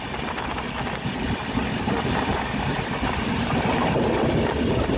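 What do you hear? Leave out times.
Train running at speed, heard from the open door of a locomotive cab: a steady rush of wheels on rail and wind, with clickety-clack over the track joints.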